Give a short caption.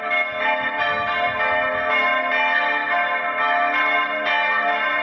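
Church bells of medium-heavy rib cast by the Petit & Gebr. Edelbrock foundry ringing together from the tower, their strikes overlapping steadily into a continuous peal.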